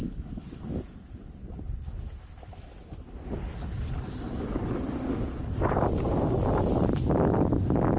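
Wind rushing over a helmet-mounted camera's microphone as the rider slides downhill on snow, mixed with edges scraping the packed snow. The rush grows louder about halfway through as speed builds.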